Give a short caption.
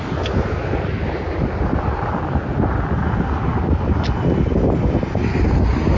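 Wind buffeting the microphone, growing steadily louder, with the low rumble of road traffic beneath it.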